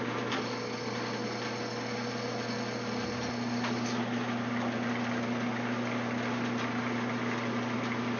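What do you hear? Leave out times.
Metal lathe running at low speed in back gear, a steady motor hum and gear whine, while a 7/16-20 threading die in a tailstock die holder cuts thread on a steel rod.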